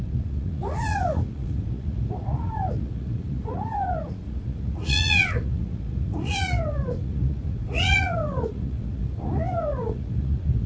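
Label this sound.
kitten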